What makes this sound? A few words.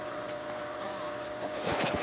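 hand pump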